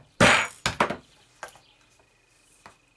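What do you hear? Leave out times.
A hammer striking a steel pricking iron to punch stitching holes through leather. The strikes come in two quick runs of several blows each.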